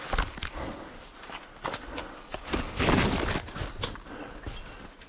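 Footsteps and rustling through bush vegetation, with scattered knocks and clicks and a louder rustle about two and a half seconds in.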